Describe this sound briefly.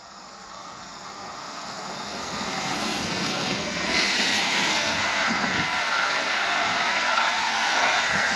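Electric train passing at speed on the line.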